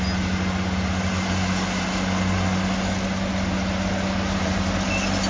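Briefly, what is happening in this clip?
Diesel engine of heavy earthmoving machinery running steadily at an even pitch.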